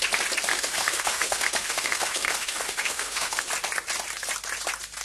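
Concert audience clapping, the applause thinning out and dying away near the end.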